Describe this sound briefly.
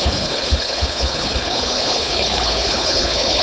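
Radio-controlled Bell B40D articulated dump truck model driving over sand.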